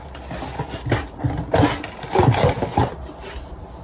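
Cardboard packaging insert rubbing and scraping against a hollow plastic pumpkin as it is worked free of its wire ties, an irregular run of handling noises with several sharper knocks about two to three seconds in.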